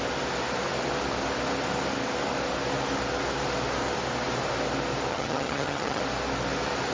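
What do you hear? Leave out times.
A steady hum and hiss of running machinery or electrical noise, with a constant mid-pitched tone and a low drone, unchanging throughout.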